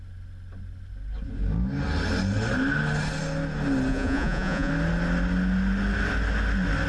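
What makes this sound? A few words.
car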